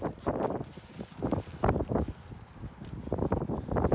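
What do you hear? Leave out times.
A man talking indistinctly, with handling rustles and knocks as he climbs into a pickup truck's cab.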